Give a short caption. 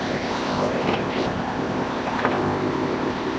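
Road traffic passing on a busy city street: a continuous rush of cars with louder swells as vehicles go by.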